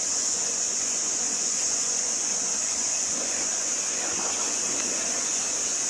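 Steady high-pitched drone of an insect chorus, unbroken throughout, with only faint water sounds beneath it.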